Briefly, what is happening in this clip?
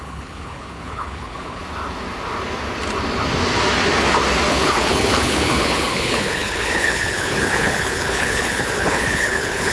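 NS TRAXX class 186 electric locomotive hauling ICRm intercity coaches through a station without stopping.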